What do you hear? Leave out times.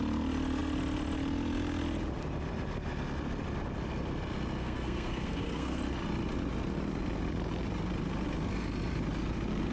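Dirt bike engine running while riding, its revs rising and falling.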